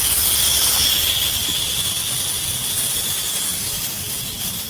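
A steady hiss with a thin high whistle running through it, starting suddenly and fading out near the end.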